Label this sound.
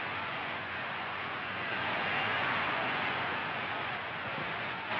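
noise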